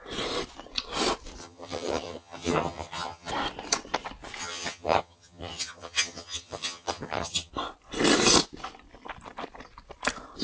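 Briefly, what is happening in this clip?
Close-miked mukbang eating sounds: a person chewing and biting saucy, spicy food, with wet mouth clicks and smacks in quick succession. Several louder slurps come as pieces are sucked in from the chopsticks.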